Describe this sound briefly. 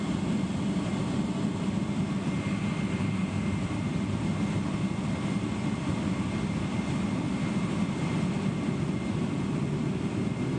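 Boeing 777-300ER's GE90-115B turbofan engines at idle thrust, heard from inside the cabin as a steady, even drone.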